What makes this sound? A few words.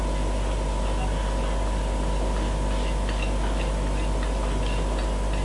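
hum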